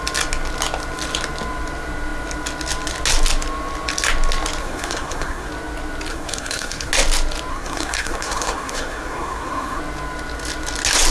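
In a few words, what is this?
card pack wrapper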